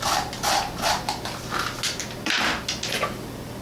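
A metal scoop scraping the seeds and stringy pulp out of a halved raw spaghetti squash, in short repeated strokes a few times a second, one stroke louder about two and a half seconds in.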